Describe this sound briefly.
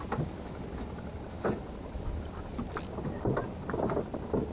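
Sea water sloshing against a small fishing boat's hull.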